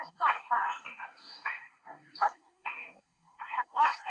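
A woman's voice speaking in short phrases over video-call audio, thin like a telephone line.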